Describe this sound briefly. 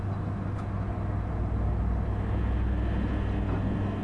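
Rex RL12X front-loading washing machine in the wash phase of its wool programme: the motor hums steadily while the drum turns and the wet wool load and water slosh inside.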